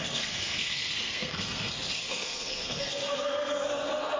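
Basketball being dribbled on a gym's hardwood court, with players' and spectators' voices.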